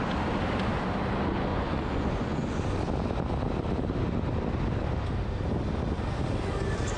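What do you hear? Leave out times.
Electric go-kart running at speed: a steady rumble of motor and tyres on the track.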